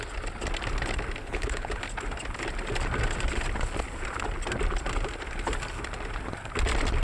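Mountain bike riding down a dirt trail: wind rumbling on the camera microphone, and the bike clattering and rattling over the ground. The noise gets louder and rougher about six and a half seconds in, and there is a single knock near the end.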